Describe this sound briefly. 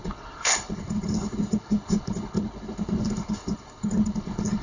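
Hands handling plastic action-figure stand pieces and packaging: small clicks and light rustling.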